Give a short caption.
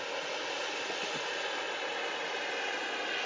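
Graupner Agusta A119 model helicopter with a JetCat gas turbine, in flight: a steady turbine whine and rotor hum with many even overtones, growing steadily louder as it comes closer.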